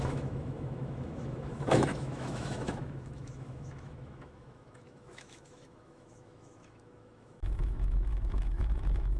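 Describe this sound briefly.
Road and engine noise inside a moving car, recorded by a dashcam.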